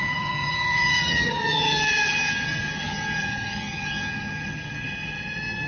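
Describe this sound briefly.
Electric motor and propeller of a small FPV model aircraft whining steadily as it flies past.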